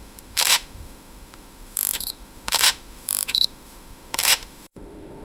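Camera shutter clicks: five short snaps, three loud and two fainter, spaced about a second apart.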